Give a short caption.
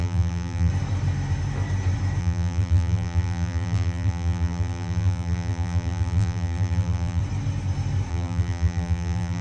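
Hotpoint Reversomatic 9327 vented tumble dryer running, its motor and drum giving a steady low hum and rumble with a few faint ticks.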